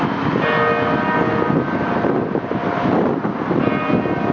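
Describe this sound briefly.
Church tower bells, four of the eleven, ringing.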